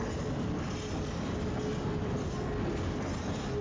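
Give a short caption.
Freight train of open-top gondola wagons rolling past at close range: a loud, steady rumble of steel wheels on rail, with irregular clicks as wheelsets cross rail joints and thin wheel squeals coming and going.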